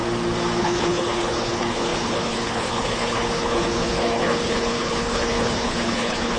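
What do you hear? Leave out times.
Fish-paste encrusting machines and their conveyor belts running: a steady mechanical hum with several held tones and no distinct strokes.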